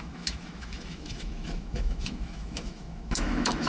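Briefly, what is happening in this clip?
Hands handling plastic corrugated wiring loom and harness connectors in a truck's engine bay.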